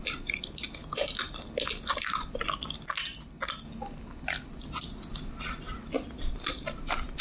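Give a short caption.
Close-miked biting and chewing of a mint chocolate donut: a steady run of soft, wet mouth sounds and many sharp clicks.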